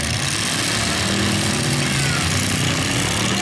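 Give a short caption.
Demolition derby car engines running loud, their note shifting as the drivers rev and push through the dirt arena.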